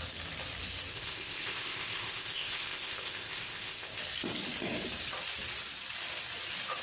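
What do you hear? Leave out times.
Sliced onions sizzling in hot oil in a frying pan, stirred with a steel ladle.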